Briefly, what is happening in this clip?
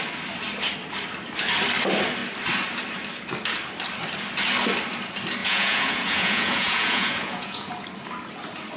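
Wire pet cage rattling and clinking in irregular bursts as a small dog moves about inside it with a rabbit, its claws scrabbling on the wire floor.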